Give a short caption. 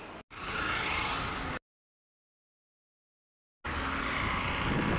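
Spliced clips.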